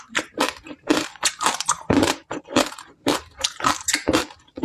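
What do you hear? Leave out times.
Hard ice coated in seeds being bitten and chewed: quick, sharp crunches one after another.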